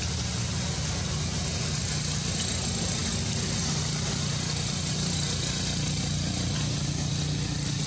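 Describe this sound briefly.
Steady low rumble of motor traffic.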